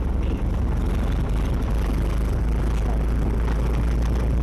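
GAZ-67 jeep driving along, its four-cylinder side-valve engine running with a steady low rumble, heard from inside the open-topped cab.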